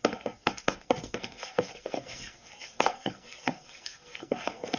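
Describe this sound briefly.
Metal spoon stirring baking powder into warm kefir in a plastic mixing bowl.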